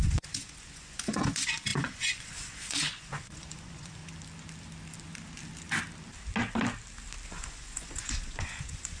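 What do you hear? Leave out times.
Scattered sharp clicks and knocks of cookware being handled at a wood-fired cast-iron cauldron.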